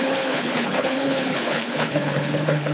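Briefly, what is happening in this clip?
Vitamix blender motor running at speed, chopping a thick tomato sauce.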